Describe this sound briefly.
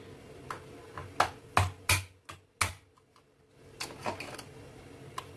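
Cleaver chopping raw crab into pieces on a wooden cutting board.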